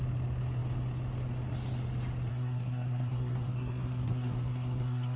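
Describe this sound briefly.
A machine running steadily.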